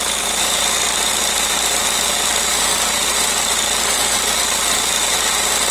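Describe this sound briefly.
16mm film projector running: an unchanging mechanical whir and clatter from its motor and film transport, with a steady high whine.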